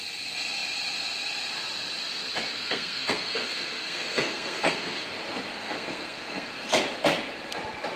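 Seibu 40000 series electric multiple-unit train pulling out of a station, with a steady high hiss and a few steady tones. From about two seconds in, wheels clack over rail joints, the clacks coming closer together as the train gathers speed. The two loudest clacks come near the end as the last car passes.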